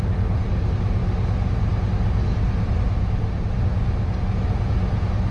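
Box truck's engine idling, a steady low rumble that holds an even level throughout.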